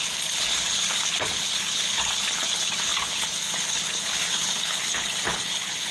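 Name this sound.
sizzling food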